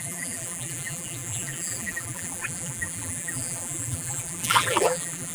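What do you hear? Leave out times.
Hands sloshing and splashing in shallow muddy water.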